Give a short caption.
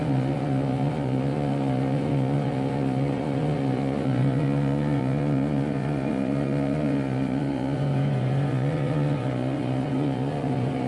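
Fishing boat's engine running steadily.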